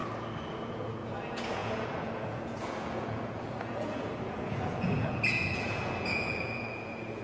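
Sports-hall ambience of a badminton hall: a murmur of background voices, scattered sharp clicks and thuds, and high shoe squeaks on the court floor, loudest from about five to six and a half seconds in.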